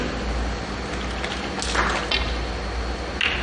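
Two sharp clicks about a second apart over a faint steady low hum.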